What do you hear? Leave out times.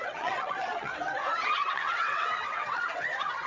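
A group of people laughing and shouting over one another, many voices at once.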